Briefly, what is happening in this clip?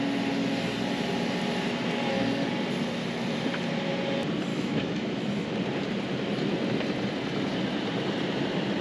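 Kubota compact track loader's diesel engine running steadily as the machine moves and dumps loads of dirt.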